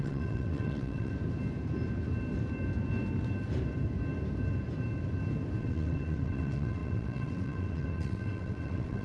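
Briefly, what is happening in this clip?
Loaded double-stack container well cars rolling past, their steel wheels squealing with a high, many-toned screech over a steady rumble.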